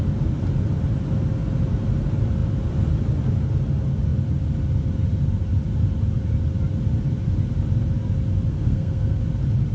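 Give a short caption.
Cabin noise of a Boeing 737-700 under takeoff power, heard from a seat over the wing: its CFM56-7B turbofans make a loud, steady rumble with a thin steady hum above it, through the takeoff run and initial climb.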